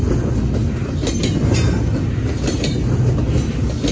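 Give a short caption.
Double-stack intermodal container train rolling past at close range: a steady deep rumble of wheels and cars with repeated clickety-clack as wheels cross rail joints.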